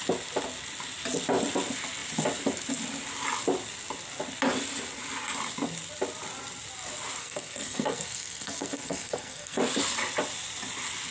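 A spoon stirring and scraping spiced mango pieces with sugar and jaggery in a hot pan, with irregular knocks of the spoon against the pan over a steady sizzle.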